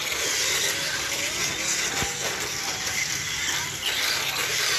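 Tamiya Mini 4WD cars running on a plastic two-lane track: the small electric motors and wheels make a steady, even whirring noise along the track sections.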